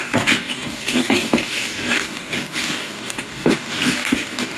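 Packaging being handled during unboxing: irregular crackling and rustling of cardboard and plastic wrapping, with scattered small clicks and knocks.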